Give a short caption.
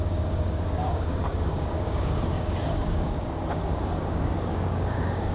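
Steady low drone of running heavy machinery, an even hum with a noisy wash over it and no change in level.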